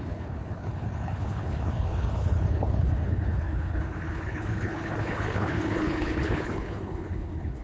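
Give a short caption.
Land Rover engine and tyre noise as the vehicle drives along a rough unsurfaced green lane.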